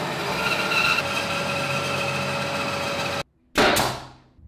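Benchtop bandsaw running and cutting a thin wooden strip, a steady whir with a faint whine. It breaks off abruptly, and a little later a pneumatic nailer fires once with a sharp crack and a short ringing tail.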